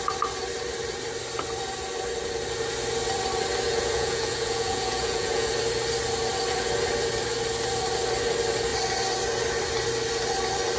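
Electric stand mixer running steadily with its flat beater working thick bread dough in a steel bowl, giving an even motor hum. A few quick ringing taps come right at the start.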